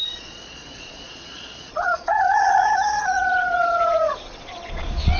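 A steady high hiss, then a rooster crows once about one and a half seconds in: a single long call, held and falling slightly at its end.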